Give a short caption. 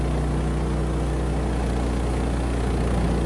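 Engine-driven portable sawmill: the engine idles.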